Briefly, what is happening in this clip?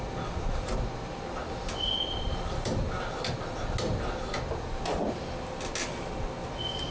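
Hands fitting a chrome single-lever shower handle onto its valve stem: a low handling rumble.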